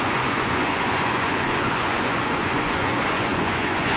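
Open-top freight wagons rolling past close by: a loud, steady rumble of steel wheels running on the rails.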